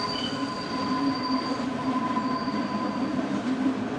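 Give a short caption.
Electric passenger train of the Rhaetian Railway's Bernina line running slowly around a tight curve, its wheels squealing against the rails. Several thin high tones come and go over a steady low rumble, and the highest squeal holds for most of the first two-thirds.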